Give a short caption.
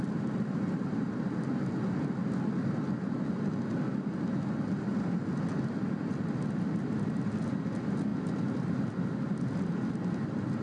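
Steady low drone inside the cabin of a Boeing 737 taxiing: the jet engines at taxi power and the rolling airframe, heard from a seat over the wing.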